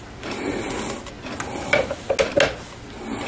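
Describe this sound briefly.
Atlas 618 bench lathe running, its chuck spinning a piece of 303 stainless steel stock: a loud, steady mechanical whir with a faint whine.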